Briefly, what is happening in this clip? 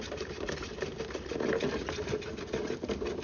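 Guinea pigs chewing parsley stems and shuffling on a disposable pad and against a cardboard box.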